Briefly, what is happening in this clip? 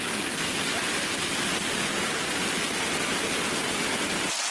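Arcing jets of a walk-through splash fountain falling onto paving: a steady rush of splashing water.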